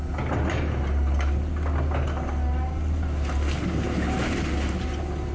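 Backhoe engine running with a steady low rumble while debris clatters and scrapes, with irregular sharp knocks and clanks throughout.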